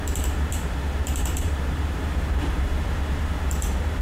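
Computer keyboard keys tapped in a few short runs of quick keystrokes, as when typing a stock symbol, over a steady low hum.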